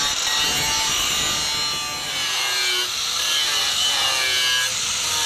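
Angle grinder with an abrasive disc grinding the steel of an old file being shaped into a blade: a steady gritty grinding with the motor's whine dropping in pitch a few times as the disc bites. A brief dip in loudness about two seconds in.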